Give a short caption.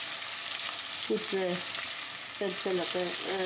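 Diced onion, carrot and potato frying in butter in a pot, a steady sizzling hiss.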